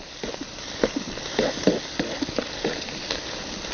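Chicken gizzards sizzling in hot oil in a large black pan, stirred with a wooden spatula that scrapes and knocks against the pan again and again.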